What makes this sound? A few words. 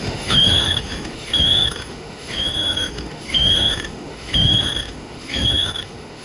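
bag making machine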